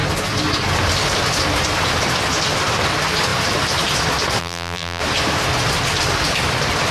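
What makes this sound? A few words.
rain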